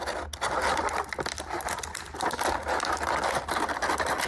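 Clear plastic blister-pack tray crinkling and crackling steadily as hands flex and handle it.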